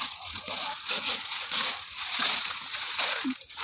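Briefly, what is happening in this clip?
Footsteps and a donkey's hooves crunching through a thick layer of dry sugarcane leaves. The dry leaves give a continuous crackling rustle that swells with each step.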